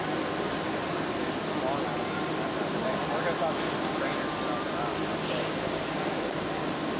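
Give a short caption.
Indistinct background chatter of several people over a steady hum.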